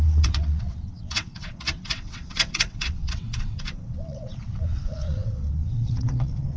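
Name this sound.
headlight parts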